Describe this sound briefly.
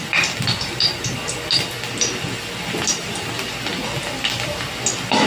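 Chopped garlic sizzling gently in a little oil in a metal wok, with a slotted spatula scraping and tapping the pan in irregular strokes as it is stirred.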